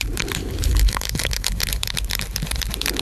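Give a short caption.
Shards of broken glass handled close to the microphones, giving a dense run of small clicks, taps and scrapes as the pieces touch and rub.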